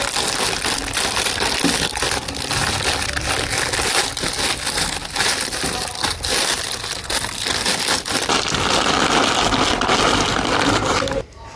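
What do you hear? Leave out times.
Plastic biscuit packet crinkling as it is handled and emptied.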